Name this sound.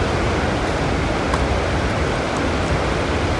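waterfall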